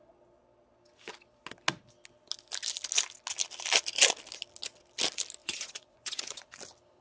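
Foil wrapper of an Upper Deck hockey card pack being torn open and crinkled by hand: a quick, irregular run of crackles and rustles that starts about a second in and stops near the end.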